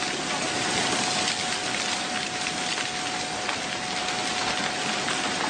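Floodwater rushing and churning with debris: a steady noisy wash with scattered cracks and knocks, and a thin steady tone held under it that stops near the end.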